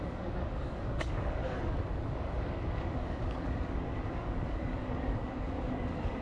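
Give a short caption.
City street noise.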